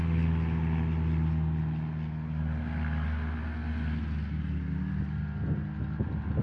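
Small ultralight aircraft's piston engine running steadily as it moves across the grass field, with a few short low thumps near the end.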